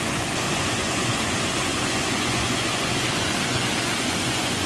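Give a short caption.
Small two-tier mountain waterfall cascading over granite rock into a stream: a steady, unbroken rush of falling water.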